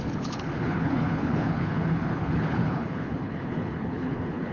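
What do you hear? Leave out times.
Car travelling along a highway: a steady low engine hum with road and wind noise.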